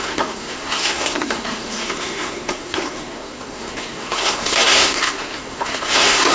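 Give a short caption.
Wrapping paper and tissue paper crinkling, rustling and tearing in irregular bursts as a Doberman noses and tugs open a Christmas present.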